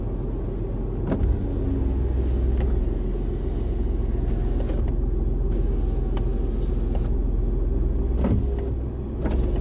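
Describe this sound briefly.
Steady low hum of a kei car's idling engine and heater fan, heard inside the cabin, with scattered light clicks and knocks.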